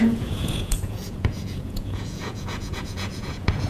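Chalk writing on a blackboard: faint scratching strokes broken by several sharp taps as the chalk meets the board.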